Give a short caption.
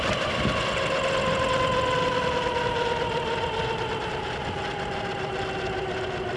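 Align T-Rex 700 RC helicopter's rotor head and drivetrain winding down on the ground, a whine that falls slowly and steadily in pitch as the spinning rotor loses speed.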